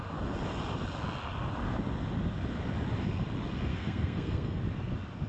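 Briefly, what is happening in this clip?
Aircraft engines of a passing airliner: a loud steady rush.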